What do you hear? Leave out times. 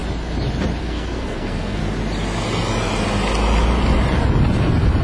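Car driving along a street, wind rushing over the microphone from outside the car window along with road and engine rumble.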